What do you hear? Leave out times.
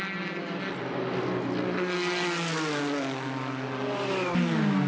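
Several race cars passing at speed. Their engine notes drop in pitch again and again as the cars brake and downshift, with a steadier engine note in between.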